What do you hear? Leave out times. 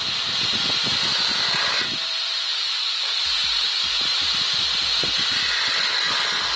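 Electric angle grinder with a used disc grinding into rusty steel car body panel, throwing sparks: a loud, steady grinding noise.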